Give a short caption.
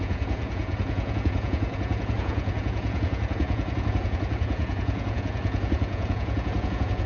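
Woodland Mills portable bandsaw mill's engine idling steadily.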